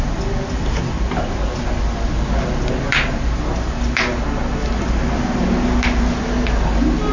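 Two sharp clicks or taps about a second apart, then a couple of fainter ones, over a low steady hum.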